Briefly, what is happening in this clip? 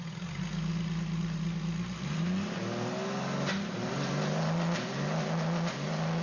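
Twin-turbo Toyota 2JZ 3.0-litre inline-six in a land-speed streamliner, freshly started and idling steadily.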